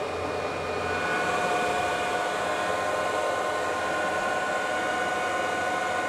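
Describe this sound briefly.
Bitmain Antminer S19j Pro's cooling fans running at speed with the cooler enclosure's lid open.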